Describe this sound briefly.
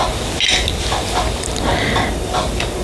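A nail-stamping scraper swiped lightly across a metal stamping plate to pick up red and green polish.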